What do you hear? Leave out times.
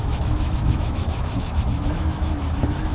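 Hand wet-sanding an oxidized plastic headlight lens with fine 2000-grit sandpaper on a foam disc holder: a continuous back-and-forth rubbing.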